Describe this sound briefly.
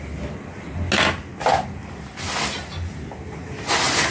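Sharp metallic clicks and softer scraping from a chrome manual staple gun being handled while its staples are jammed inside.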